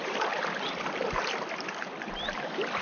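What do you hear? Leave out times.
Shallow river current rushing and rippling over stones, a steady hiss, with a few dull low thumps.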